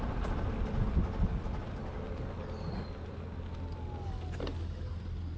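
Wind buffeting the microphone and tyre rumble from an electric bike rolling along a paved path, as a steady low rush. A few faint, high falling whistles sound over it.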